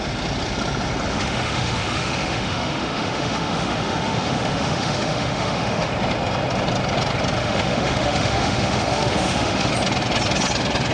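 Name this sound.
model train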